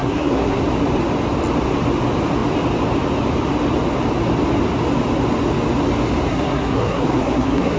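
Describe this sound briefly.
Taiwan High Speed Rail 700T electric train pulling out of the platform and gathering speed, a steady loud running hum.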